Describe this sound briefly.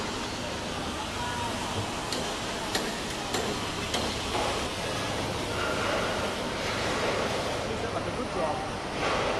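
Steel pallet racking being erected.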